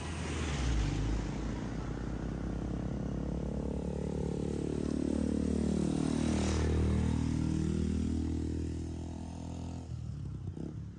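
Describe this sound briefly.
Motor vehicles driving past on a road.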